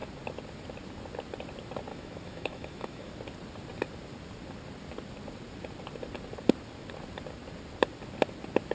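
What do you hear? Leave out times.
Underwater sea ambience.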